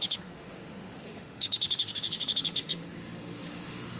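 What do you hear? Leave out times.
White-breasted babbler (Stachyris grammiceps) calling in short rapid trills of sharp, high notes.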